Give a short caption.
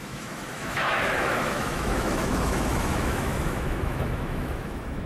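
Thunderstorm: rain and wind noise swelling.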